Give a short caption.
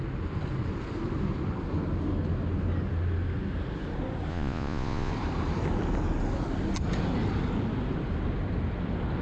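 Road traffic on a wet street: engine rumble and tyre hiss from passing vehicles.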